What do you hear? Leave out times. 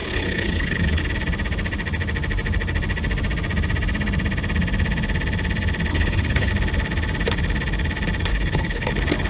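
Dyson Hot + Cool fan heater's motor running after a circuit-board repair, a steady hum with a thin high whine.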